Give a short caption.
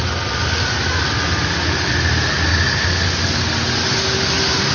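Steady low rumble of a distant diesel train in a railway yard.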